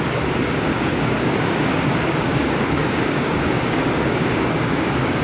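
Water rushing steadily through a concrete channel, an unbroken even noise.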